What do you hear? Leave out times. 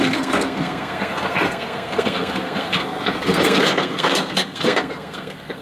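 John Deere compact tractor's diesel engine running as it pulls a box blade with its rippers down through hard, weedy ground, with irregular clanks and rattles from the implement.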